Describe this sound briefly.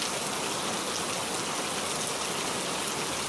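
Steady sizzling of cucumber slices frying in oil and spice paste in a pan, with faint crackles.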